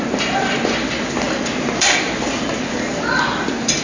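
A single sharp knock about two seconds in, over steady background hum and faint voices.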